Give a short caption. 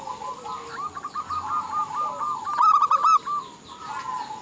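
Female zebra dove (perkutut) calling: runs of quick, stuttering coos.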